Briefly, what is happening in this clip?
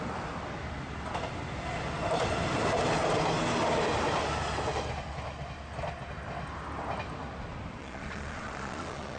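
A diesel railcar train passes close by on the track.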